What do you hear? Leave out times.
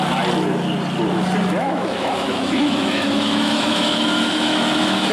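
Engines of two racing cars, a BMW sedan and a red coupe, accelerating side by side down the straight, their engine notes rising and holding, with crowd voices in the background.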